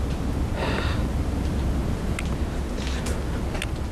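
Low steady room tone with a short breathy rustle about a second in, then two sharp, brief ticks about a second and a half apart.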